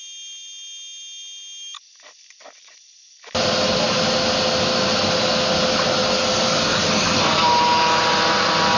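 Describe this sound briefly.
Genmitsu ProVerXL 4030 CNC router.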